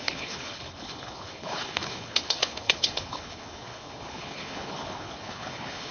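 Mostly quiet background with a faint, short whine from an Alaskan Malamute puppy right at the start. Between two and three seconds in comes a quick run of about seven light clicks.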